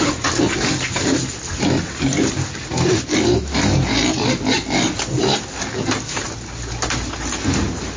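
Domestic pigs and piglets grunting over and over in short grunts while they are fed, with sharp crunching clicks as they chew ice cream cones.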